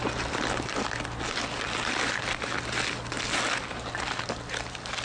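Irregular crackling and rustling, with many small sharp snaps and a few louder rustling surges.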